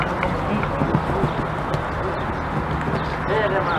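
Background sound of a seven-a-side football game on artificial turf: faint shouts from players, with a few scattered thuds from ball kicks and running feet.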